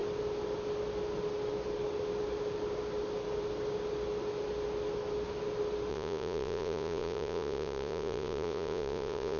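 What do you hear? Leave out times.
Steady electrical hum: one unchanging tone with a fainter higher one above it, over a constant background hiss.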